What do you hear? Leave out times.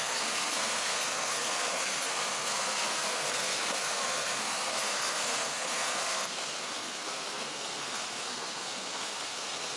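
Water rushing steadily in a mountain stream, with a small waterfall pouring off a concrete weir.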